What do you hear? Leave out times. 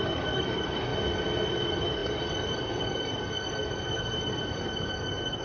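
A Siemens Nexas electric suburban train (set 710M) departing.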